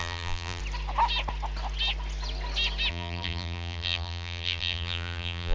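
Sparrows chirping, a quick run of short, sharp chirps repeated again and again, over a steady low hum.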